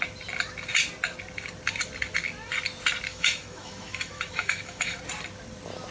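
Small, irregular metallic clicks and taps as a model railway car is handled, its metal bogies and wheelsets knocking and pivoting under the fingers; the sharpest click comes about three seconds in.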